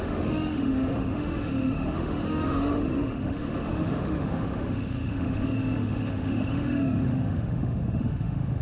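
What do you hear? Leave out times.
Dirt bike engine running while being ridden along a trail, its note rising and falling with the throttle, with wind and road noise over it.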